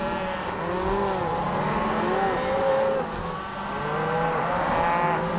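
Many cows bawling at once, their moos overlapping one after another. They are cows calling for calves they have not yet found after being pushed into the pen.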